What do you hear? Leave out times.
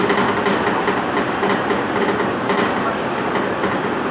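Madrid Cercanías electric commuter train running at speed, heard from inside the carriage: a steady rumble of wheels on rail with scattered faint clicks.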